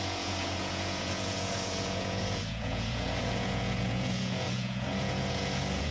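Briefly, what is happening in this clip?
Honda GX35 four-stroke brush cutter engine running at a steady high speed while cutting grass.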